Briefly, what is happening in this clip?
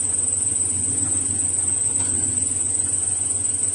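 Steady high-pitched trill of crickets over the low sizzle of a bhatura deep-frying in a kadhai of oil.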